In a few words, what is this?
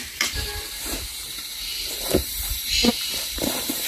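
knife chopping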